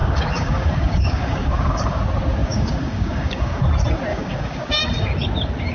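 A large waterfowl gives one short honking call about four and a half seconds in, with small birds chirping faintly and a low rumble underneath.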